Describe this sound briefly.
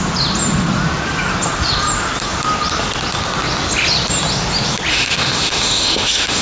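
Small wild birds chirping and calling, many short calls scattered throughout, over a steady outdoor background.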